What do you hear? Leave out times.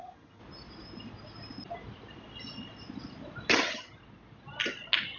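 Several sharp cracks or claps in two clusters.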